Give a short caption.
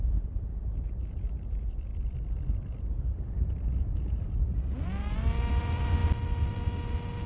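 Wind rushing over an onboard camera microphone on a Multiplex Easy Star RC glider with its electric motor off.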